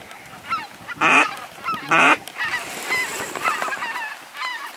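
Geese honking: two loud short honks about a second apart, over the steady chatter of many more geese calling.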